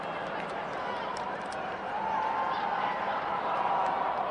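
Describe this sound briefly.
Stadium crowd of spectators.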